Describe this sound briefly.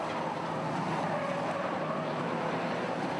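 A pack of V8 enduro stock cars racing through a turn, engines running hard with tires squealing as they slide through the corner.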